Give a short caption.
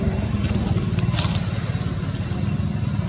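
Steady low rumble throughout.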